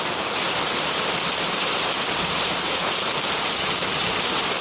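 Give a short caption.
Gentle rain falling steadily: an even hiss of many small drop hits, with no change in strength.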